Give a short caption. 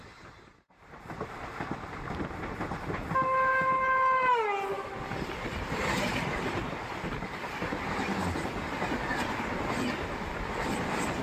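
Passenger train running on the rails with a steady rumble and clatter.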